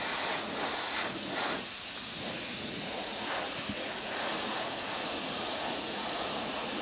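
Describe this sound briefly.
Airbrush spraying paint: a continuous high hiss of compressed air and paint through the nozzle.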